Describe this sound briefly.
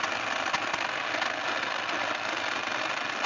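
Lenoxx mini food processor's electric motor running at full speed, its blade chopping chunks of sausage and stewed beef in the plastic bowl: one steady, loud run with no break. After a year of use it still runs strong.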